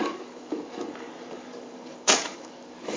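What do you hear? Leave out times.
Clear plastic roasting bag crinkling and rustling in short bursts as it is handled and sliced onion is dropped in.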